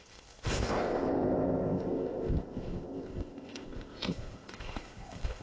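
A single Benelli shotgun shot about a second in, its report echoing and fading through the woods for a couple of seconds, followed by one shorter sharp click a few seconds later.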